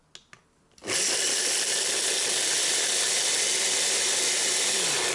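Hand blender motor running in its chopper bowl, grinding hazelnuts and almonds. It starts abruptly about half a second in, runs at a steady pitch for about four and a half seconds, then stops.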